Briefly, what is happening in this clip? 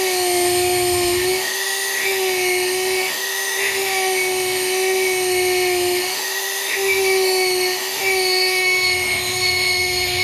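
Dremel rotary tool carving wood at high speed: a steady whine that dips and recovers in pitch over and over as the bit is pressed into the wood and eased off.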